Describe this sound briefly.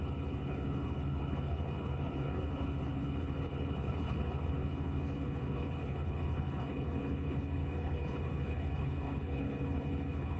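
Steady cabin drone of an Airbus A320 in flight, heard inside the cabin by a window near the engine: a constant jet-engine and airflow hum with a deep low rumble and several steady tones above it.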